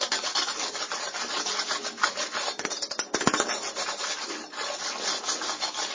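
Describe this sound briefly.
Rough scraping and rubbing of dry terrazzo mix being worked by hand: a trowel scooping from a bucket and the mix scattered and rubbed across the floor.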